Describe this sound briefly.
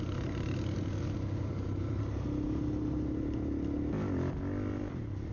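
A vehicle engine running steadily under way on an off-road track.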